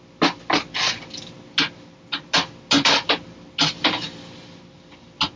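Irregular light clicks and scrapes of a hot, crisp-crusted pizza being moved from a baking tray onto a plate.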